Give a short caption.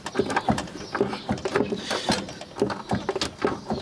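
Irregular clicks and knocks of plastic and metal parts being handled and fitted on a vintage record player.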